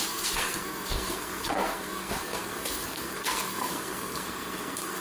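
A few scattered light taps and clicks of kitchen knives, hands and sliced onion on plastic cutting boards, with quiet stretches between.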